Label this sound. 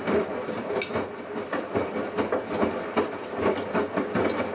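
washing machine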